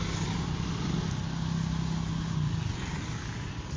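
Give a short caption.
Small motorcycle engine running in slow stop-and-go traffic, its note rising and falling as the throttle is opened and eased off.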